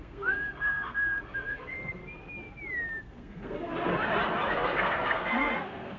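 A woman whistling a short tune: a few held notes, then a phrase that rises and falls. In the last couple of seconds a dense noise is the loudest sound.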